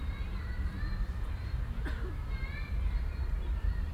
cologne, stadtgarten, mittlere wiese, unter baum
stadtgarten park - mittlere wiese - unter kleinerem baum - baum art: berg ahorn - nachmittags
projekt klang raum garten - soundmap stadtgarten